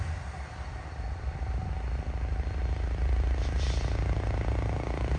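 Heavy diesel truck engine labouring on a steep uphill climb, a low rumble that grows louder about halfway through. A brief hiss of air comes a little before the end.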